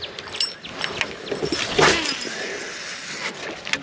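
Fishing rod, reel and spinnerbait being handled: scattered small clicks and ticks, a brief swish about one and a half seconds in, and a sharp click near the end.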